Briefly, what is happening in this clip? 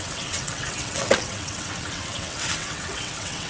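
Chopped garlic being sprinkled by hand into a wooden mortar of salad vegetables: a soft wet rustle with a few light clicks and knocks on the wood.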